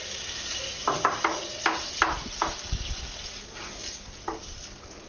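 A wooden spatula stirring mashed potato into a simmering chicken stew in a non-stick pot, knocking against the pot several times in quick succession about one to two and a half seconds in, then once more near the end, over a steady hiss from the pot.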